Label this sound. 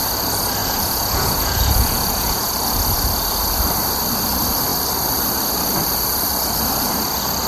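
insects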